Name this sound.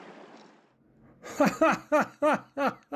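laughter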